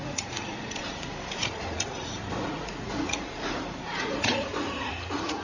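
Small clicks and taps of a phone motherboard being released from a metal PCB holder and handled, with one sharper knock about four and a half seconds in.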